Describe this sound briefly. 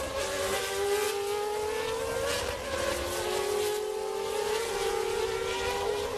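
Formula race car engines running at speed around the circuit. Each climbs in pitch and drops back at every gear change, over and over.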